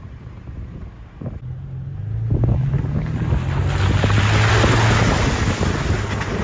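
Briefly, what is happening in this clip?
Vehicle engine running as it drives along a dirt track, heard from inside the cab.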